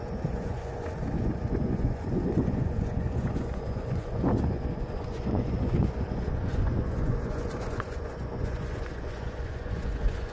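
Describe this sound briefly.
Wind buffeting the microphone during a Onewheel ride, a loud, gusty rumble with a faint steady hum underneath.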